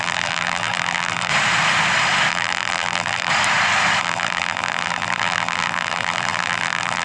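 John Deere combine harvester and a grain-cart tractor running steadily side by side as the combine cuts corn and unloads on the go; an even, unbroken machine noise.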